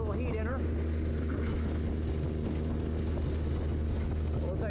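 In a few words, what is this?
buggy engine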